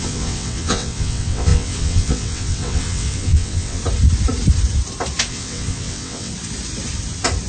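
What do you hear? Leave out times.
Vegetables stir-fried in a wok.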